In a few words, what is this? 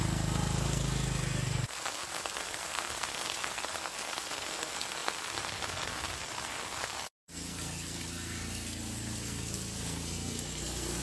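motorbike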